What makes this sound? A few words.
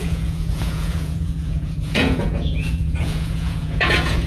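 cooking pot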